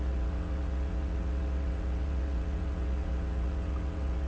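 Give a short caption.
Steady electrical mains hum: a low, unchanging buzz with a ladder of overtones, and nothing else standing out.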